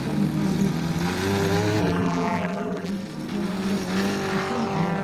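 Several radio-controlled 3D aerobatic model aeroplanes flying together, their engines and propellers running at different pitches that slide down and back up as the throttles change.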